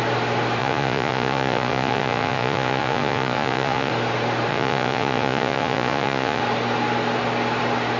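A steady machine hum with a low drone and an even hiss, unchanging throughout.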